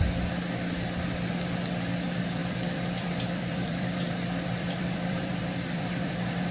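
Steady low hum and hiss of background room noise, with a constant low-pitched drone and no distinct events.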